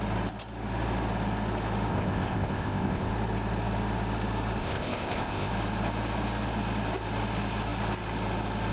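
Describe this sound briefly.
Kubota U35 mini excavator's diesel engine running steadily while the arm and bucket dig soil, a continuous low drone.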